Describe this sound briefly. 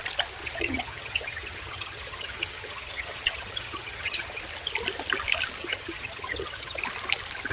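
Shallow rocky stream trickling and babbling over stones: a steady rush of water with many small splashes and plinks.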